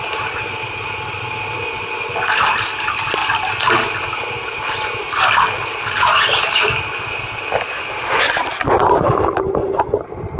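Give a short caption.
Bath tap running into a full bathtub, a steady hiss.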